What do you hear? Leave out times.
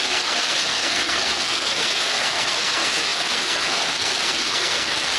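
Small birds chirping repeatedly.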